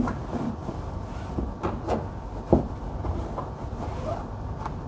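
Heavy furnishing fabric rustling as it is draped and smoothed over a wooden armchair by hand, with a few soft knocks and taps scattered through it.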